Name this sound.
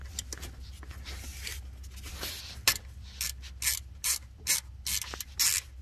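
ratchet wrench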